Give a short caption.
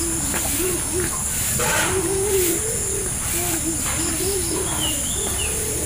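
Domestic chickens clucking in short, low calls that repeat over and over, with a rooster crowing.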